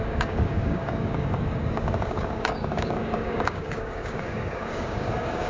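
Distant DB Class 232 'Ludmilla' diesel locomotive working under load with a heavy freight train: a steady engine drone over a low rumble, with a few faint sharp clicks.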